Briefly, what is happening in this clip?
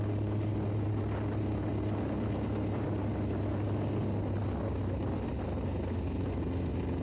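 Motorcycle engine running on the move.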